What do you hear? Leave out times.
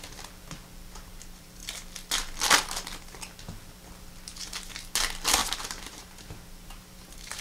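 Crinkly plastic wrapping of a box of baseball card packs being torn and crumpled in short, irregular crackles, over a faint steady hum.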